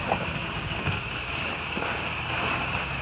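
Pickup truck running at low speed while towing a small two-wheeled yard cart, under a steady rushing noise, with a few faint clicks and rattles.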